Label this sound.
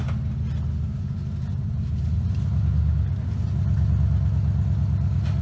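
truck engine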